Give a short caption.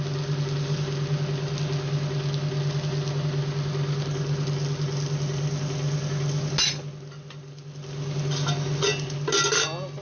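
Egg-stuffed parotta sizzling on a hot flat iron tawa, a steady frying sound over a low hum. A few sharp utensil clicks come at intervals.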